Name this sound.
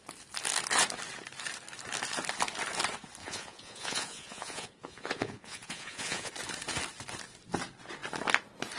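plastic packaging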